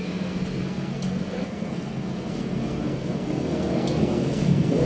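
A motor vehicle engine running steadily, growing louder over the second half as it draws closer.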